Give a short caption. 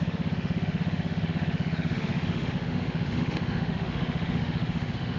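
Indoor rental go-kart's small engine running hard under racing, heard close from the kart itself, with a steady low drone that dips briefly a couple of times as the driver comes off the throttle for corners.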